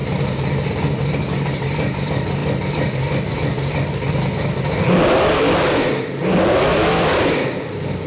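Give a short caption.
Carbureted Ford 418 Windsor stroker V8 running on a test stand, idling steadily through its headers and small mufflers.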